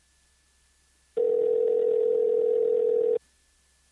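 Telephone ringback tone heard over the phone line: one steady two-second ring starting about one and a half seconds in, the signal that the called phone is ringing and has not been answered.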